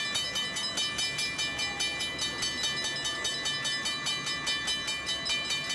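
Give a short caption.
Grade-crossing warning bell ringing at a steady quick rate, starting abruptly, as the crossing activates for an approaching train.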